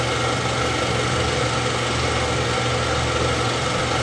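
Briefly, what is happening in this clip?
A steady mechanical drone, like a motor running at idle, that holds one unchanging pitch and level throughout with no revving.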